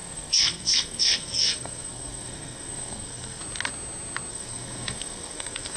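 An Old English Sheepdog sniffing four times in quick succession, short breathy snuffs about a third of a second apart, followed by a few scattered sharp clicks.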